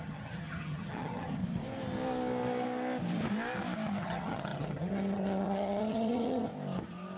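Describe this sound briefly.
Rear-wheel-drive rally cars at full throttle, engines revving hard, the pitch climbing and dropping again and again through gear changes and lifts.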